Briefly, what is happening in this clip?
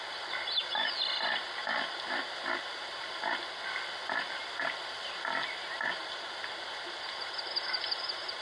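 Herd of red deer hinds moving through snow-covered scrub.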